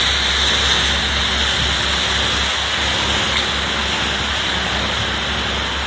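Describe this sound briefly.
Wind buffeting the microphone over waves washing against concrete breakwater tetrapods.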